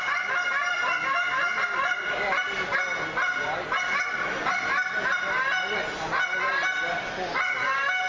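A mouth-blown goose call worked in a fast, unbroken run of honks and clucks, many notes breaking sharply upward in pitch, imitating Canada geese.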